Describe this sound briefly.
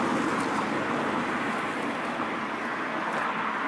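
A car passing.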